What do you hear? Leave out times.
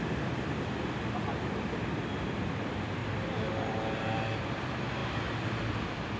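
Ocean surf breaking on a rocky shore: a steady, unbroken rush of waves with wind.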